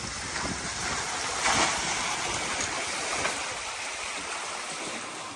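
Water rushing past a trimaran's hulls under sail, with wind noise. It swells louder about two seconds in and cuts off suddenly near the end.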